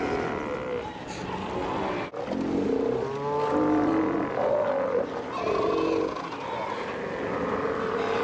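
South American sea lion colony calling: pups bleating and adults lowing in many overlapping calls, with a brief break about a third of the way in.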